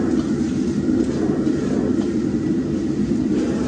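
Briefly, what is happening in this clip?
A steady, low mechanical roar.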